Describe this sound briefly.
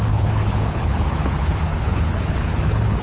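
Steady high-pitched insect drone over a low rumble.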